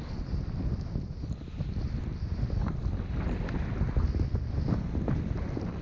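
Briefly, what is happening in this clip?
Wind rushing over a skier's camera microphone, mixed with skis running through deep fresh powder snow.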